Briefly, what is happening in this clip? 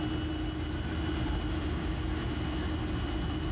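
Jet airliner cabin noise in cruise: a steady rumble of engines and airflow, with a low hum and a thin high whine.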